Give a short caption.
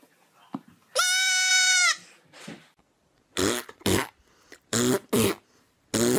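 A baby goat bleating: a short wavering bleat.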